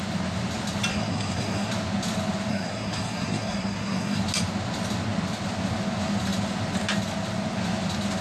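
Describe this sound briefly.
A steady low hum with a faint higher tone runs throughout, with scattered light clicks and taps from hands handling a desktop PC's metal chassis and hard drive.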